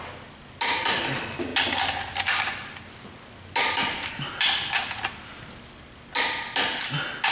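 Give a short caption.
Torque wrench ratcheting and clicking on flywheel bolts being torqued to 94 foot-pounds.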